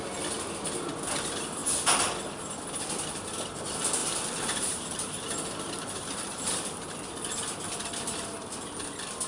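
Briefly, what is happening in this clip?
Cabin noise of a New Flyer XN40 natural-gas transit bus under way: the Cummins Westport ISL-G engine and Allison transmission running steadily under road noise, with frequent rattles of the cabin fittings.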